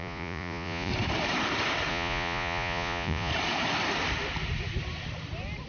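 Small ocean wave lapping up a sandy beach over washed-up beach grass: a rush of water that swells about half a second in, is loudest about three and a half seconds in, then fades as it draws back.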